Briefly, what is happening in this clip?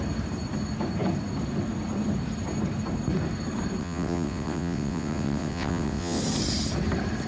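Railway station ambience heard from an overhead walkway.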